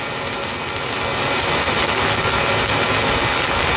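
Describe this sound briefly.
Raw eggs sizzling and crackling as they fry on the hot lid of a forge.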